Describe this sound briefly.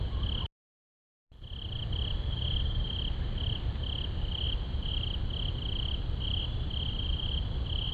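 Night-time insect chorus.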